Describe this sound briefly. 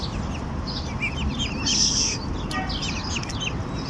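A brood of Muscovy ducklings peeping.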